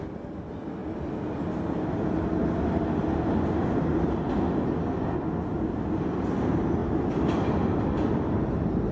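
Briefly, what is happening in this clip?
R142A New York City subway train on the 6 line pulling out of the station: a steady rumble of wheels on rail.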